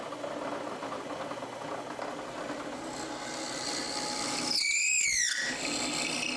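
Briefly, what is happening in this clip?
Drill press running, its bit boring peg holes into a thick ash workbench leg.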